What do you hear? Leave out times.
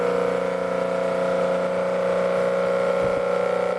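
Aston Martin DB4 GT twin-plug 3.7-litre straight-six, freshly rebuilt, running at a steady speed under load on an engine dynamometer while it is run in, breathing through triple Weber carburettors.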